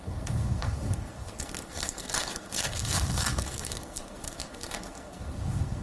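Foil wrapper of a baseball card pack torn open and crinkled by hand: a faint run of quick crackles, densest and loudest about two to three and a half seconds in.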